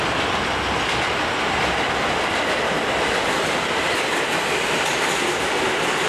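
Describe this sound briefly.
R143 subway train pulling into the station and braking: a steady rumble of wheels on rail, with an electric whine that falls in pitch as the train slows.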